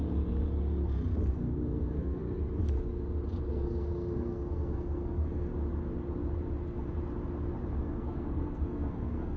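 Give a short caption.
Steady road noise heard inside a car's cabin at highway speed: a strong low tyre-and-engine rumble with a hum that shifts slightly in pitch now and then.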